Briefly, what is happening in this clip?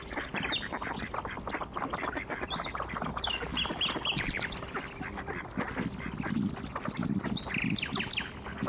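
A group of ducks calling continually: many short, overlapping calls, some higher and chirp-like.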